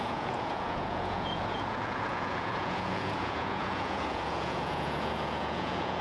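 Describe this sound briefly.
Heavy diesel trucks passing close by and pulling through an intersection: engines running and a steady wash of tyre and road noise.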